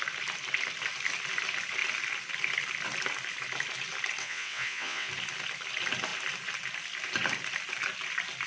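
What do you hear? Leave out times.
Oil and rendered chicken fat sizzling and crackling steadily in a frying pan as browned chicken pieces are lifted out, with a few louder pops.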